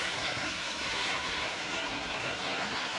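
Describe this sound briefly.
A pack of junior racing karts with two-stroke Raket engines racing past, several engine notes rising and falling over one another.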